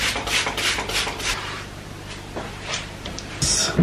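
Reeded glass film being pressed and smoothed onto a wet mirror by hand: a run of soft rubbing swishes, about three a second, fading after the first second and a half. A single thump near the end.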